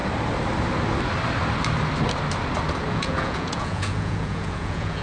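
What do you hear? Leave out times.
Steady road traffic rumble, with a few short, light clicks and clinks scattered through it.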